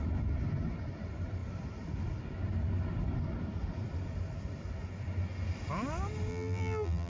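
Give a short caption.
Airbus A321neo jet engines at takeoff power as the airliner runs down the runway and climbs away: a loud roar with whining tones that fall in pitch as it passes.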